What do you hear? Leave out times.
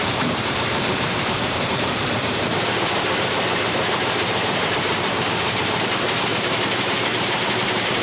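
Belt-driven grain cleaning machine running, a loud steady rushing noise that does not let up.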